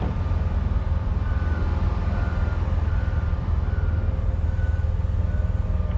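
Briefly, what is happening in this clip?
Heavy diesel snow-removal machinery running steadily under load.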